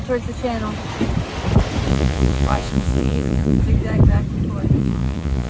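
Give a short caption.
Wind blowing across the microphone and water rushing along the hull of a small sailboat under sail in a strong breeze.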